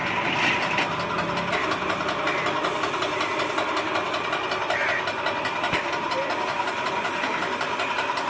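Piston air compressor running steadily with a knocking chug, under the steady hiss of a compressed-air spray gun spraying paint.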